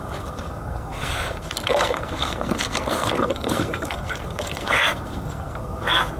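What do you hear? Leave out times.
Eurasian otter moving in shallow water: scattered small splashes, drips and sloshes.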